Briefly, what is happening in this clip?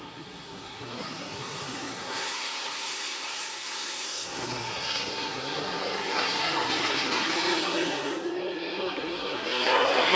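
Two drag-racing cars, a twin-turbo 392 Hemi Dodge Charger Scat Pack and a Hellcat Super Stock, accelerating hard down the strip.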